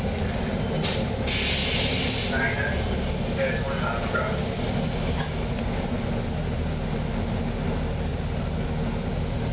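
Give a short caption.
Cabin sound of a 2007 Eldorado National EZ Rider II transit bus with a Cummins B Gas Plus natural-gas engine and Allison automatic transmission.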